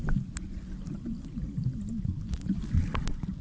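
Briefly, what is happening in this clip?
Sea water heard with the microphone underwater.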